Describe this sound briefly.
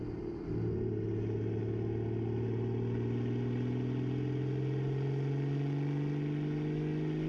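Toyota 1HD-FTE 4.2-litre turbo-diesel straight-six in a 100 Series Land Cruiser, running through a straight-through 3-inch exhaust with no mufflers. It pulls through the gears.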